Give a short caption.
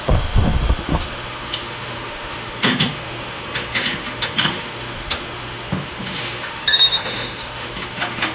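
Steel wrenches working the double bolt on a GS-X pinsetter's transport band.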